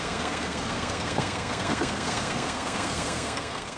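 Steady rain on a car, with a low vehicle rumble, heard from inside the cabin; a couple of faint knocks come about halfway through.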